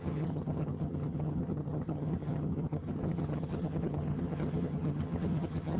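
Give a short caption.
Steady rush of wind over the microphone of a camera riding on a moving motorcycle, with the motorcycle's engine and road noise underneath.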